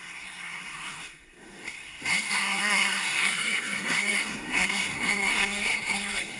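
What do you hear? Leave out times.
Kawasaki motocross bike engine running at a steady pitch.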